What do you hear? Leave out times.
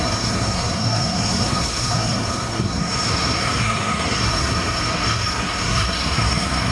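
Airbus A330-223F's Pratt & Whitney PW4000 turbofans running at ground idle after engine start: a steady jet whine over a rumble.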